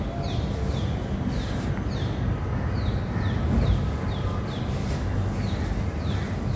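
A bird calling over and over in short, high notes that each drop in pitch, about two a second, over a steady low background rumble.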